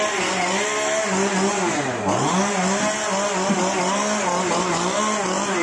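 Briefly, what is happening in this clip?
Two-stroke chainsaw engine running at high revs.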